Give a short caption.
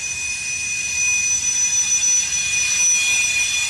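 Empty covered hopper cars of a freight train rolling past on a curve, over a low steady rumble of wheels on rails.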